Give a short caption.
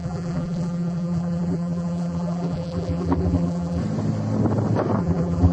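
Engine of an articulating 4x4 boom lift running steadily with a low hum as it creeps forward.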